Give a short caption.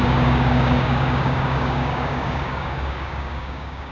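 Scania R500 truck's straight-piped V8 diesel running steadily under power as it approaches, passes close by and pulls away.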